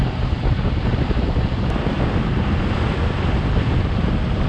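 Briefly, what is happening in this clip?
Motorboat underway: its engine hums steadily under wind buffeting the microphone and water rushing past the hull.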